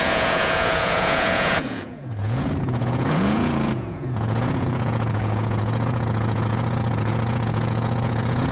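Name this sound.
tractor engine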